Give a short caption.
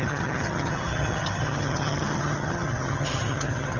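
Steady engine and road rumble heard from inside a vehicle's cab as it moves slowly in traffic.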